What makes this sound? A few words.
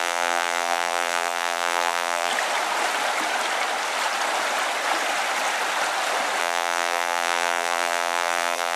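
running water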